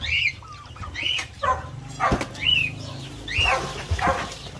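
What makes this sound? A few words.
chicks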